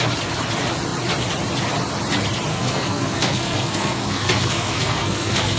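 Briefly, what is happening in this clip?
Automatic mechanical-type screen printing machine running.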